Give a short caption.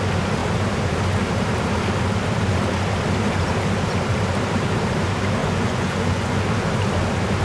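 Fast stream water rushing and churning through a rocky channel: a steady, unbroken rush.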